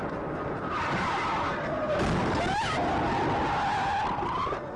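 Car tyres squealing on asphalt as the car skids sideways at highway speed: a long, loud screech that starts about a second in, wavers in pitch and dies away near the end, over road noise heard from inside the car.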